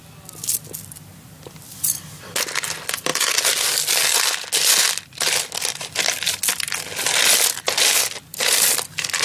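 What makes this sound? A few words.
beads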